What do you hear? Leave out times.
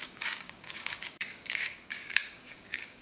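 Irregular small metallic clicks and scrapes as a threaded rod is worked through the snug-fitting holes of a sheet-metal stove damper plate.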